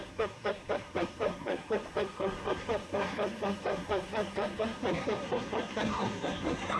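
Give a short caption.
George England 0-4-0 saddle-tank steam locomotive 'Prince' working hard with a train, its exhaust chuffing in a rapid, even beat over hissing steam.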